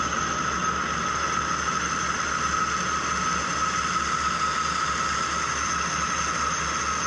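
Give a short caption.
Metal lathe running while a large twist drill cuts through a steel bush; the drill cuts on one side only because it was sharpened off-centre.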